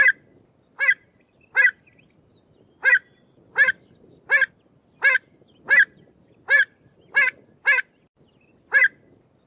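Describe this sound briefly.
Pied avocet calling.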